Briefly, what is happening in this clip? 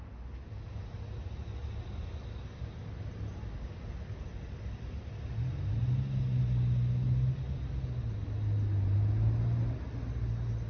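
Car engines running at low speed close by.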